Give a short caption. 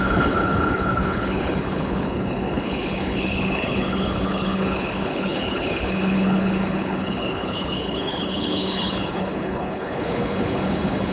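New York City Subway train running along a station platform.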